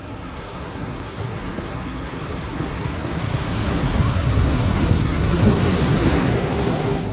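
A steady rushing noise, like surf or wind, that swells over a few seconds and eases again near the end.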